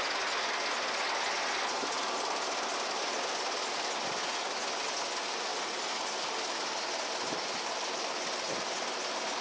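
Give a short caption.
Tractor-drawn 4U-160 vibrating potato harvester at work: a steady mechanical rattle from its shaking rod-grid sieve and drive, with soil and potatoes tumbling over the grid and the tractor engine running.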